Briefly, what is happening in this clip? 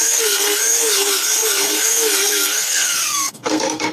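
Angle grinder with a sanding pad running as it sands a wooden dowel.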